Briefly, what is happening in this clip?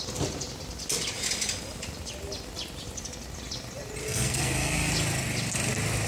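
Sparrows chirping in short, scattered calls over a low background hum.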